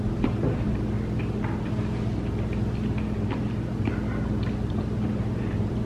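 A person chewing a mouthful of cooked cauliflower, sausage and cheese, faint, with scattered small mouth clicks over a low steady hum.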